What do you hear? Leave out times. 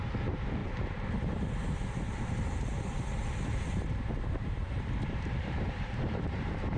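Steady, loud wind buffeting the microphone of a camera riding along at race speed on a bicycle.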